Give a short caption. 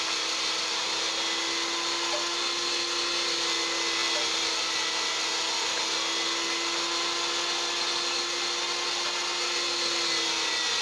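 Electric meat grinder's motor running steadily while it minces pitted apricots into pulp.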